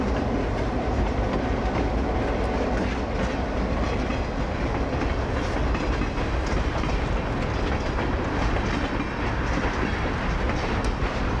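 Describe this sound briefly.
A train rolling past at close range: a steady, loud noise of wheels on rail, with a few sharp clicks along the way.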